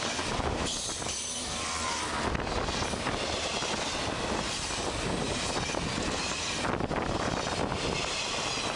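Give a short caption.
Intermodal freight train's container cars rolling past close by: a steady loud rumble of steel wheels on rail, with high wavering wheel squeal over it and scattered sharp clicks from wheels crossing rail joints.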